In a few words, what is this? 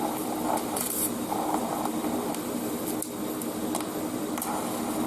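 welding arc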